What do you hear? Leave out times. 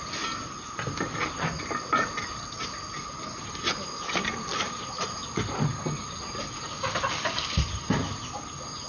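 Steady high-pitched drone of insects, with a fainter lower steady tone beneath it. Scattered short rustles and clicks come from hands working dry vines and soil in a wooden planter box.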